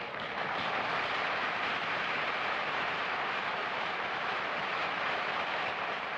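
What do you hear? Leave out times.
Studio audience applauding.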